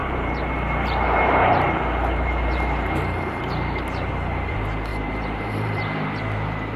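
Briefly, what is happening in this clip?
Airbus A321 jet airliner on landing approach.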